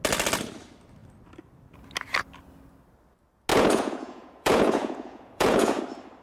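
A rapid burst of gunfire, then a few sharp clicks, then three single heavy shots about a second apart, each echoing away.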